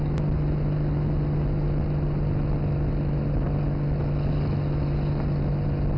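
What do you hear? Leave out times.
Tuk tuk's small engine running steadily on the move, a low even hum under road noise.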